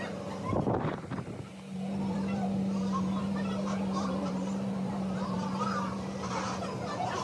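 A steady low mechanical hum sets in about one and a half seconds in and holds on, after a short loud noise about half a second in, with faint voices of people around.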